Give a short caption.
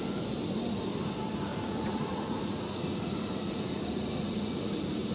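Steady, high-pitched drone of summer cicadas.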